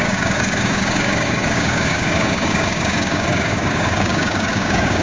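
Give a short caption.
Diesel engine of a CC201 diesel-electric locomotive running steadily at an even pitch.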